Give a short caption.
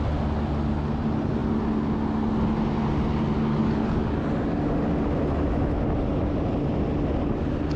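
Rooftop commercial condensing unit running.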